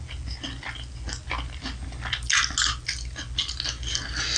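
A person chewing a big mouthful of fast food with lips closed: faint, irregular wet clicks and small crunches, with one louder crunch about two seconds in.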